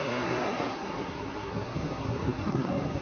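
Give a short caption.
Shizuoka Railway 1000 series electric train running away along the track.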